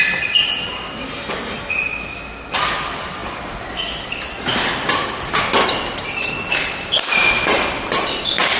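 Badminton play: a series of sharp racket hits on the shuttlecock, irregular and thicker in the second half, the loudest a crack about six and a half seconds in. Short high squeaks of court shoes on the floor come between the hits.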